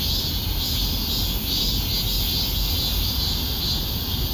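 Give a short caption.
A steady chorus of night insects, a dense high chirring that swells and eases a few times, over a low rumble.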